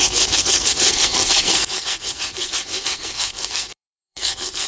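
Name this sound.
scrubbing brush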